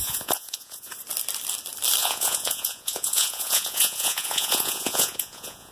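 Foil wrapper of a trading-card pack crinkling and tearing open, a run of dense crackling rustles that stops about a second before the end, after a low handling knock at the start.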